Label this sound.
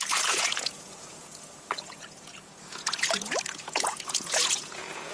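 splashing fish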